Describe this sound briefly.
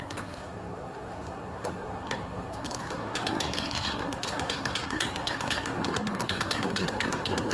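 Aerosol spray paint can being shaken, its mixing ball rattling rapidly in several bursts before spraying.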